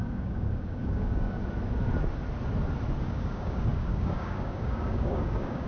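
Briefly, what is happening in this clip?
Steady low rumble of road traffic.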